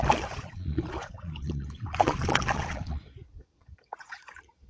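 A hooked fish splashing and thrashing at the surface beside a kayak: two bursts of splashing about two seconds apart, then it goes quiet near the end.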